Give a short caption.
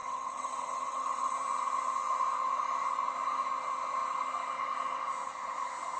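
Handheld electric heat gun running steadily, blowing hot air with an even hum, heating routed foam to smooth its rough surface.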